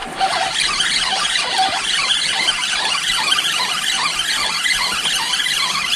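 Spinning reel being cranked steadily, reeling in a hooked small zander.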